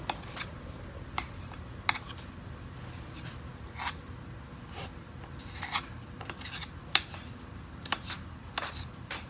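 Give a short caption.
Kitchen knife tapping and scraping on a ceramic plate while a cooked egg omelette is chopped into strips: many irregular clicks and scrapes of the blade against the plate.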